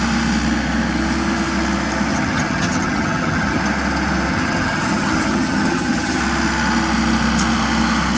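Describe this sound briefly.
Komatsu PC78US mini excavator's diesel engine running steadily as it digs a trench.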